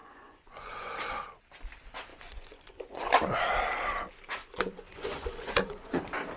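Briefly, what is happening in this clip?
Handling noise: rustling and scattered light knocks as a small portable air compressor with a coiled hose is picked up and lifted onto a metal shelving unit.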